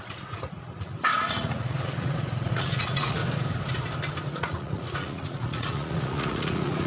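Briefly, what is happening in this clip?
A steady low engine hum.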